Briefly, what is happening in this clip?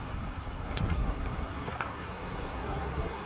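Footsteps crunching on gravel, irregular and uneven, while a handheld camera is carried around a parked tractor. A steady low hum runs underneath.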